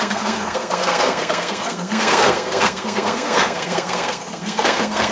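Grain feed being scooped out of a plastic barrel: bursts of rustling and rattling about a second apart, loudest a little past halfway. A faint, low, wavering tone runs underneath.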